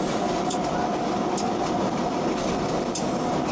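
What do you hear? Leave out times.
Passenger train running steadily along the track, heard from on board: a continuous rumble of wheels and running gear.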